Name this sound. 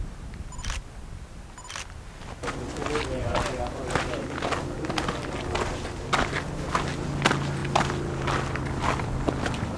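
footsteps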